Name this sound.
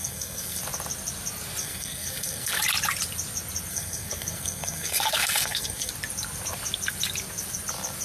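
water, insect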